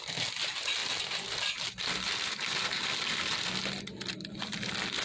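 Plastic packaging crinkling and rustling as it is handled, with a clear zip-lock bag of small white plastic connector pieces lifted out of the box.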